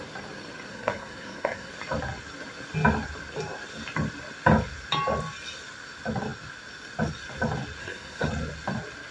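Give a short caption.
Wooden spatula stirring a simmering vegetable and tomato-paste sauce in a granite-coated pan.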